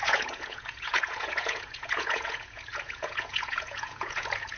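Water sloshing and splashing in a plastic bucket as a hand scrubs a toy dump truck under the soapy water, with irregular splashes throughout.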